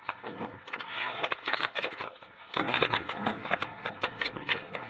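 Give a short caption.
Typhoon wind and rain lashing a phone's microphone.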